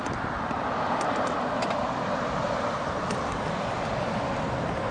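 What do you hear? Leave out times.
Electric scooter ride noise on a paved cycle path: a steady rumble with frequent sharp clicks and rattles over the surface. Traffic on the highway alongside runs underneath.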